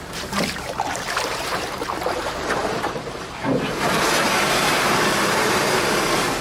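Audience applauding for about three seconds, starting a little past halfway and stopping shortly before the end; before it, the low murmur of a roomful of people.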